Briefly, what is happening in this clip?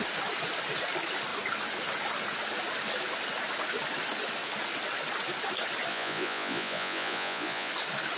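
Small waterfall: thin streams of water falling over rock ledges, a steady splashing rush dotted with many small splashes and drips.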